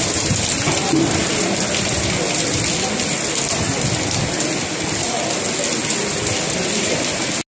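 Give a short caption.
Heavy rain pouring onto waterlogged ground: a steady, dense hiss of drops splashing into standing water.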